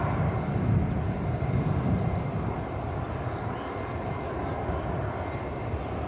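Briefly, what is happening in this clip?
Twin Williams FJ44 turbofans of a Cessna Citation CJ4 business jet running at low taxi power: a steady distant rumble with a faint high whine over it.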